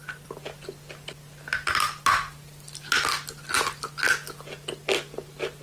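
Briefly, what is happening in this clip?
Close-miked biting and chewing of white chalk pieces: sharp, irregular crunches coming in clusters, with crumbly chewing between them.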